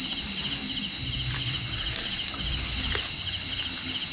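Steady high-pitched insect chorus with a faint, evenly repeated chirping, over a low rumble and a few faint clicks.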